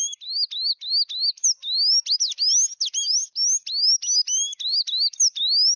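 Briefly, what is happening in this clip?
Sayaca tanager singing: a fast run of thin, squeaky, high notes, most of them sliding upward.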